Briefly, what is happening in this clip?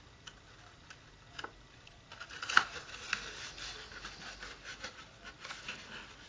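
Stiff designer paper of a small gift box being handled, pressed and lined up by hand: soft rustling and rubbing with a few sharp taps.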